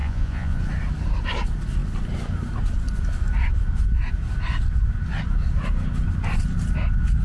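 Samoyed panting in short, quick breaths, roughly two a second, while excitedly nosing at sheep, over a low rumble.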